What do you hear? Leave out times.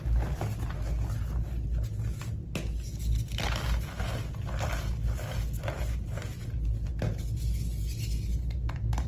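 Hands crushing and crumbling chunks of reformed gym chalk into loose chalk powder: a dense, irregular run of crisp crunches and crackles. A steady low hum runs underneath.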